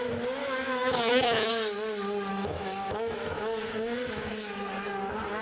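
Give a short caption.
Rally car's engine under hard acceleration as it passes close by, the pitch rising and dropping again and again through gear changes.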